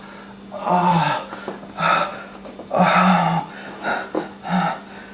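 A man on the floor gasping and crying out in pain, about six short cries in a row, each under a second, with brief pauses between them.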